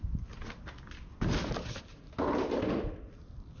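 Cardboard boxes and a plastic Christmas tree stand being handled and set down on a table: a thunk about one and a half seconds in, then a second, longer clatter of cardboard a second later.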